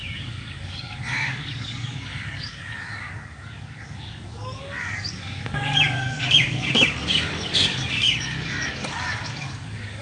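Outdoor birdsong: many birds chirping, with crows cawing among them, the calls growing busier and louder about five and a half seconds in.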